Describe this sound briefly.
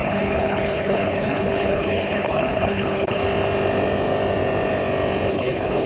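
Boat motor running at a steady cruising speed with an unchanging hum.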